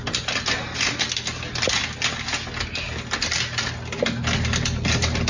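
Plastic inner bag of a boxed brownie mix being pulled and torn open by hand: a run of faint, irregular crinkles and crackles.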